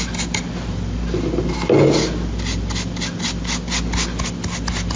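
Round bristle wax brush rubbing black furniture wax onto a painted wooden board in quick, repeated strokes, about five a second, faint. A brief louder sound about two seconds in.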